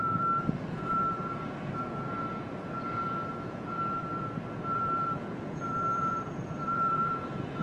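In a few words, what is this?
backup alarm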